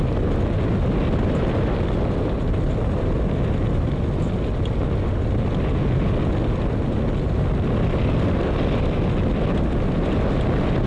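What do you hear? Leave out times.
Wind buffeting the microphone over the rumble of a dog-racing rig rolling fast along a dirt track behind its team.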